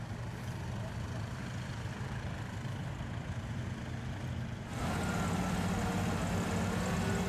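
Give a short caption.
A Honda ATV's engine running steadily in mud.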